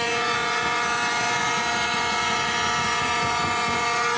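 A horn in a basketball arena sounding one long, steady blast that cuts off near the end, with a basketball being dribbled on the hardwood floor beneath it.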